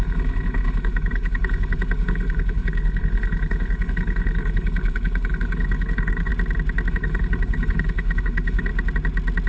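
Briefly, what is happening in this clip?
Off-road engines running steadily at low trail speed: the side-by-side UTV carrying the camera and two ATVs ahead crawling up a wooded trail.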